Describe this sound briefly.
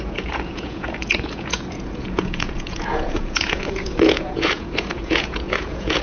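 A person eating close to the microphone: steady chewing with many irregular sharp mouth clicks and crunchy bites, a few of them louder than the rest.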